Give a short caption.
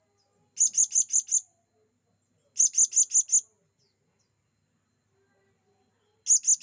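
Blue-crowned hanging parrot (serindit) giving its shrill contact call.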